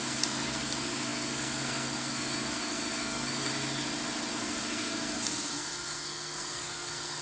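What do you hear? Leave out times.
Fadal CNC machining center milling metal expansion links with an end mill: a steady machine hum and whine from the spindle and the cut.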